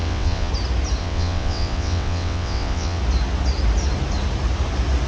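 Wind rumbling low against the microphone with a steady rustle of bamboo leaves, and a small bird giving a quick run of short, high, falling chirps, about three a second, starting just after the beginning and stopping about two-thirds of the way through.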